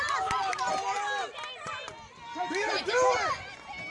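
Overlapping shouts and calls from sideline spectators and players at a soccer game, in two bursts with a lull between them.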